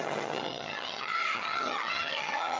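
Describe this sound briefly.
Wrestling crowd shouting and calling out in a large hall.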